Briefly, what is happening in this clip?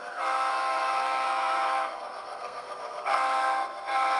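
Athearn HO scale GP7u model locomotive's Tsunami2 DCC sound decoder playing a diesel engine running with a chime air horn over it. The horn gives long, long, short, long blasts, the grade-crossing signal.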